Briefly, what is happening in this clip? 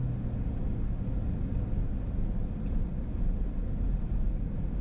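Steady car noise heard from inside the cabin while driving: a low engine hum over tyre and road rumble.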